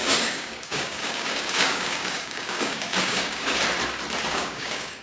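Thin plastic Lego parts bag crinkling steadily as it is handled and pulled open, with several louder crackles along the way; the crinkling stops shortly before the end.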